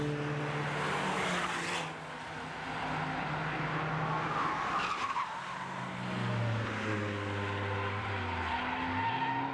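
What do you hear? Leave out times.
Cars driven hard past one after another, engines revving up and dropping back through gear changes, with some tyre squeal in the corners.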